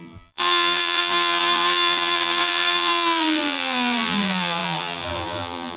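3018 Pro CNC router's spindle motor whining steadily at full speed, then switched off about two and a half seconds in and spinning down, its pitch sliding lower as it fades away.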